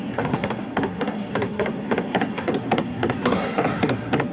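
A Brother Intellifax 620 thermal fax machine printing a received fax. Its stepper motor advances the paper one line at a time in quick, evenly spaced clicks, several a second, over a steady low hum. It is slow going.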